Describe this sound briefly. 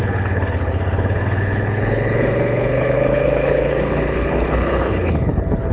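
Honda Africa Twin CRF1000's parallel-twin engine running under way, its pitch rising slowly.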